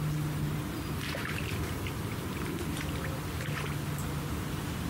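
A hooked carp splashing at the surface close to the bank as it is played in, with water splashing and trickling in two spells, about a second in and again near four seconds. A low hum comes and goes underneath.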